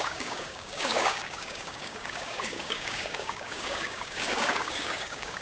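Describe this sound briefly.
Underwater water noise recorded by a moving camera.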